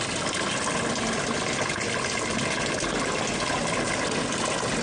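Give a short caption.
A thin jet of water from a stone fountain's spout splashing steadily into the water-filled basin.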